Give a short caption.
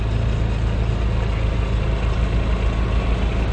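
Heavy diesel prime mover engine running steadily at low revs as the truck slowly tows a tram on a multi-axle low-loader trailer.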